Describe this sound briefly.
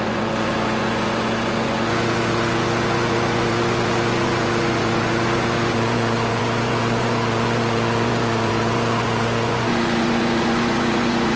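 A lawn mower's small single-cylinder engine, with soybean vegetable oil in its crankcase, starts and quickly rises to a steady running speed.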